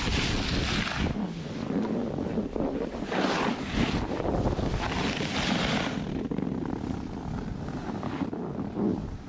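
Wind buffeting the microphone of a camera carried by a snowboarder riding downhill, with a steady low rumble. A hissing swish of the board's edge on snow comes every second or two.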